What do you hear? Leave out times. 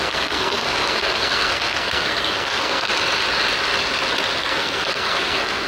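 OO gauge model train, two Heljan Class 47 diesel locomotives double-heading Hornby coaches, running along the track: a steady rolling hiss that grows louder as it comes past, with scattered sharp clicks.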